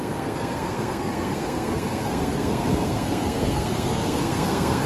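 Ocean surf breaking on a beach, with wind buffeting the microphone: a steady noise that swells a little about three seconds in.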